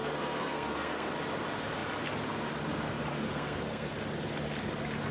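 Steady wind noise on the microphone over a low hum, with a few faint splashes of feet wading through shallow muddy water.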